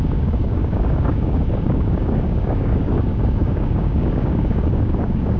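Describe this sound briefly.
Steady rainfall: a dense, even hiss with a strong low rumble that does not let up.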